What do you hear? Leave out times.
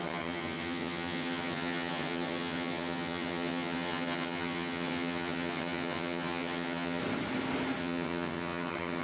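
SBB passenger coaches rolling past a station platform.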